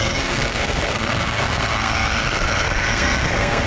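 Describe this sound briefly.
Yamaha RX-King 135cc single-cylinder two-stroke engine pulling under load.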